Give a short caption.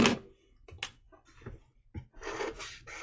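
A few sharp clicks and knocks of a marker being picked up and handled.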